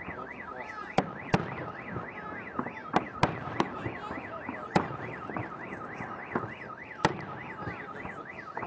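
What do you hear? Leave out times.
A car alarm sounds in a fast, repeating warble.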